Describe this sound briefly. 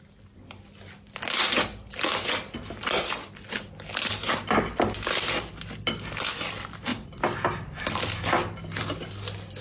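Plastic piping bags crinkling and crackling as they are handled.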